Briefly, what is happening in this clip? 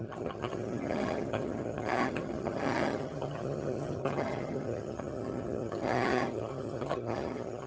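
Cricut cutting machine running a cut on holographic vinyl: its motors whir as the blade carriage moves back and forth and the mat is fed in and out, with a whine that rises and falls as the head speeds up and slows.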